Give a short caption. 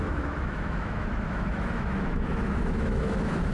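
City road traffic: a steady low rumble of motor vehicles.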